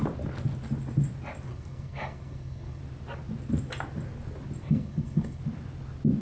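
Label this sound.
dog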